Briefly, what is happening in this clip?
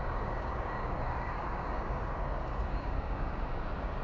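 Airbus A330neo's two Rolls-Royce Trent 7000 turbofans at takeoff thrust through the takeoff roll and climb-out: a steady jet roar with deep rumble underneath.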